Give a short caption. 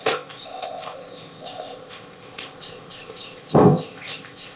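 Small birds chirping steadily.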